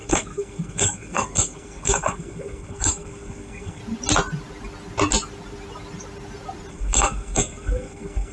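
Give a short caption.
Sharp clicks of a computer mouse and keyboard at irregular intervals, several in quick pairs like double-clicks, over a faint steady hum.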